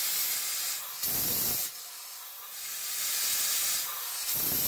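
Steam hissing from a Donkin marine steam steering engine as it is worked by its small hand wheel. The hiss swells and fades, with two louder, deeper gusts of steam about a second in and near the end. The engine's worn piston valve lets a lot of steam leak past it.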